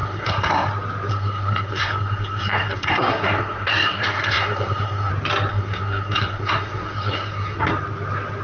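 A spatula scrapes and knocks against a frying pan as stuffed chillies are turned in a thick sauce. Irregular clicks and taps come every second or so, the loudest about three seconds in, over a steady low hum.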